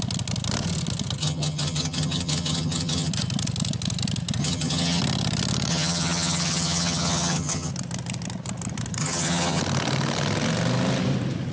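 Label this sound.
motorcycle exhaust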